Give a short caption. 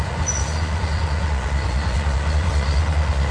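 Freight train of covered hopper cars rolling past at close range.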